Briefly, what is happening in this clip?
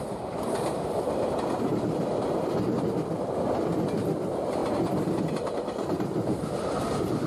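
Metrolink commuter train of bilevel coaches passing close by, its wheels clacking over rail joints under a steady rumble of running noise.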